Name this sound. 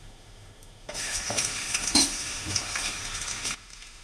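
frying food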